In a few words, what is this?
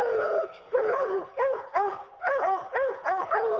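hound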